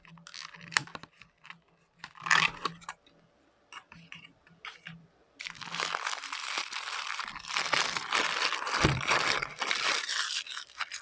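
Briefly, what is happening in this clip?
Close-up eating sounds: crisp food being crunched and handled.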